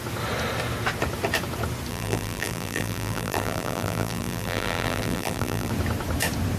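Scattered sharp little clicks from a hook pick working the pin stacks of a Schlage Everest LFIC lock core held under tension, pins clicking as they are lifted and set. The loudest click comes near the end.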